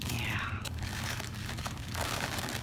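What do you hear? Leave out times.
Small plastic bags of diamond-painting drills crinkling as they are handled, in a run of irregular crackles.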